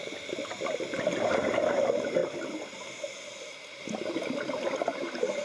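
Scuba regulator exhaust bubbles gurgling and crackling underwater, swelling twice as a diver exhales.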